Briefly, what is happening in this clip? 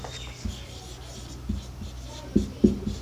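Felt-tip marker writing on a whiteboard.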